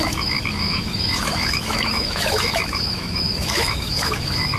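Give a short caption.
Frogs croaking in short runs of a few calls at a time, over a steady, high, pulsing insect trill and scattered small clicks.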